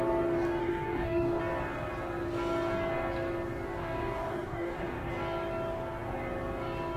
Cannaregio, Venise, Italie - Church bells in Venice
Church Bells in Venice, Zoom H6